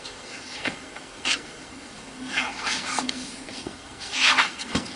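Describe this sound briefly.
Paper photobook pages being turned and unfolded by hand: soft rustles and swishes of paper.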